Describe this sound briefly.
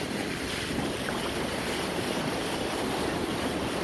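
A car's tyres driving through shallow floodwater, with a steady rush and splash of water thrown up around the wheels.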